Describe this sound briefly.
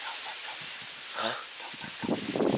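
Low, hushed voices talking, with grass brushing against the microphone.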